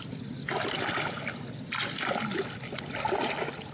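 Water splashing and sloshing in uneven bursts as a person wades into a pond, wading in until waist-deep.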